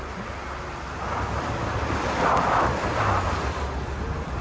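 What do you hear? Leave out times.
Wind buffeting a phone microphone held out of the window of a moving Land Rover Defender 110, over the low rumble of the vehicle driving on the snow and ice track.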